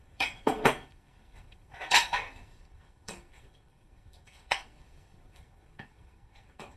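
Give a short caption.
Metal ladle clinking and knocking against a stainless steel cooking pot and ceramic soup bowls as soup is ladled out. A series of irregular short clinks.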